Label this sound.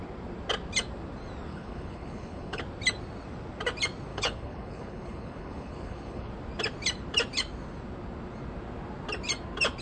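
falcon chick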